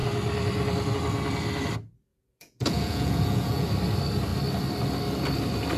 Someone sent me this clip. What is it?
Sound effects > Objects / House appliances
A scanner scanning copy and printing out paper.